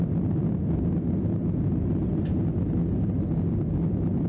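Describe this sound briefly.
Airbus A320-family airliner's jet engines at takeoff thrust, heard from inside the cabin as a loud, steady rumble through the takeoff roll, lift-off and initial climb.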